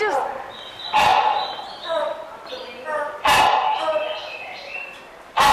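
Three loud, barking hornbill calls about two seconds apart, each starting sharply and dying away with an echo in the hall. A quick run of higher, falling chirps comes right at the start.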